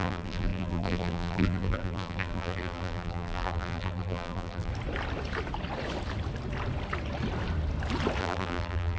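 Double-bladed kayak paddle strokes, the blades dipping and splashing on alternating sides with water trickling off the raised blade. There is one sharper knock about one and a half seconds in.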